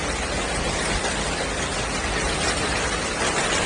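Steady rushing noise of a flooded street, floodwater and heavy rain, even throughout with a deep rumble underneath.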